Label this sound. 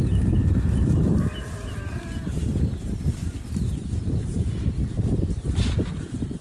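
cow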